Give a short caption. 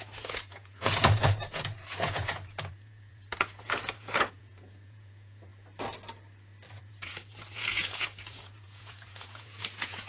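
Cardboard window box and clear plastic tray of an action figure being handled and slid apart.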